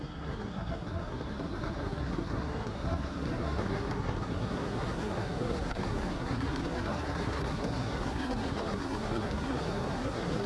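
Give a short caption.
Honda touring motorcycle being started.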